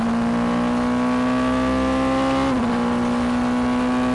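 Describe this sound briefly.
Onboard sound of a Formula Two car's turbocharged 1.8-litre four-cylinder engine at racing speed. It pulls through two upshifts.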